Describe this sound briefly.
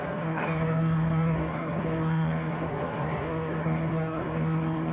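Small boat engine running steadily at a constant pitch, with no change in speed.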